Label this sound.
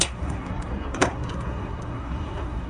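panel screw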